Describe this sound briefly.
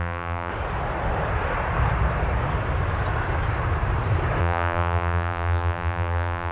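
Jet airliner flying over.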